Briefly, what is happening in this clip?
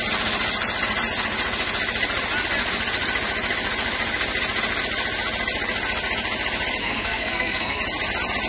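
Tractor engine running steadily under load, driving a 4×3 PTO centrifugal water pump, with the steady rush of a full-bore water jet from the discharge hose.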